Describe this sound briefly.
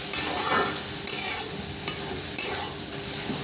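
Sliced green capsicum and garlic sizzling in hot oil in a metal wok, with a steady hiss. A metal spatula scrapes and knocks against the pan at irregular moments as the vegetables are stirred.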